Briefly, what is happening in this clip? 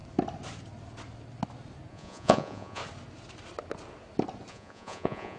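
Tennis ball struck by rackets in a baseline rally on a clay court.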